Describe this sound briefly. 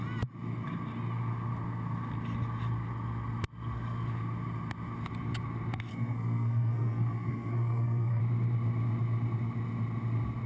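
Inboard engine of a wake-surf boat running steadily at towing speed, a steady hum, with water churning in the boat's wake.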